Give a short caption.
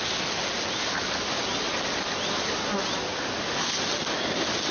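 A flying insect buzzing close by, a faint steady hum that wavers on and off, with a few brief rustles in the grass.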